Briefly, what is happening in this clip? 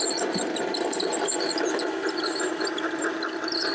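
Radio-controlled tracked loader, a model of a Liebherr LR 634, driving and turning. Its electric drive gives a wavering, squealing whine that rises and falls with speed.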